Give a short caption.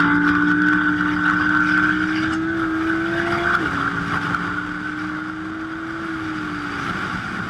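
Audi R8 prototype's V10 engine accelerating hard through the gears, its pitch climbing and dropping sharply at each upshift, with an easing off and downshifts in between.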